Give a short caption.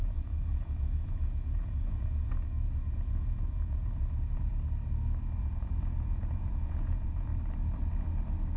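ATV engine running as it drives along a dirt trail, heard close from the vehicle itself: a loud, low, steady drone whose pitch shifts up and down with the throttle.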